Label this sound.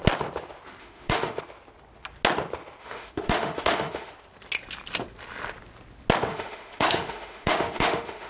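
pistol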